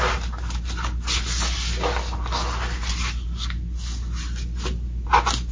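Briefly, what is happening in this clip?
Paper rustle of a picture book being opened and its pages turned by hand.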